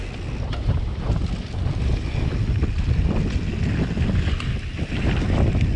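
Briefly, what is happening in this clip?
Wind buffeting the microphone of a camera carried on a downhill mountain bike, with knobby tyres rumbling over a dusty dirt trail and the bike rattling over bumps.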